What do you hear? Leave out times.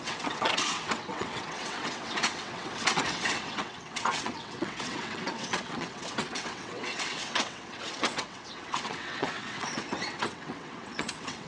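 TU2 narrow-gauge diesel locomotive running close by.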